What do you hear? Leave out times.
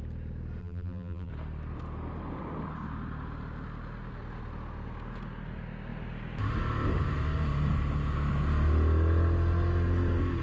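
Motorcycle engine idling steadily.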